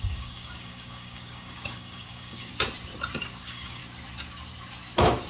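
A few scattered sharp clicks and clatters, the loudest bunched about four and a half seconds in, from gloved hands working on the wiring in an old ceiling light's electrical box.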